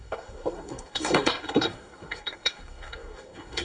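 Light metallic clinks and clicks as a steel bolt, washers and a steel bracket are handled and threaded by hand into a pickup truck's body mount.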